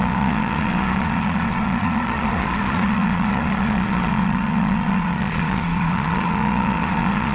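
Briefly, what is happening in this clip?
Yamaha Super Ténéré's parallel-twin engine running at a steady cruise while riding. Its note dips briefly a few times and comes back up, over a steady rush of noise.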